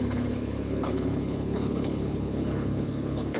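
Mitsubishi Eclipse's engine idling steadily. A sharp click near the end as the driver's door is opened.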